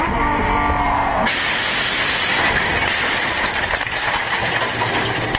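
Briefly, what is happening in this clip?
A race car's engine heard from inside the cockpit, accelerating hard and climbing in pitch.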